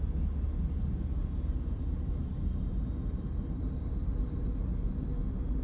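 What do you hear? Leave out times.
Car driving on the road.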